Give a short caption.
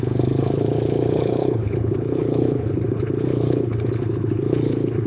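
A 125cc engine running while being ridden, holding a steady speed for the first two-thirds.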